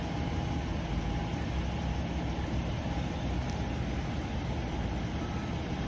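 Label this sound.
truck engine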